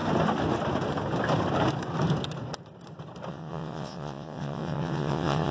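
Marble-sized hail pelting an all-aluminum RV roof and walls, heard from inside: a dense, loud clatter of countless small impacts. About halfway through it drops off suddenly, then builds back up.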